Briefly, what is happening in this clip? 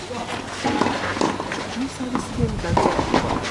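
Tennis ball struck with rackets and bouncing.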